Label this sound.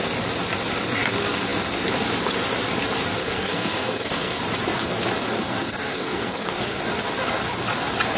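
insects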